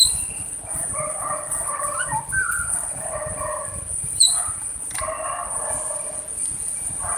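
Birds chattering and calling at mid pitch in scattered bouts, with two short, sharp high chirps, one just after the start and one about halfway through.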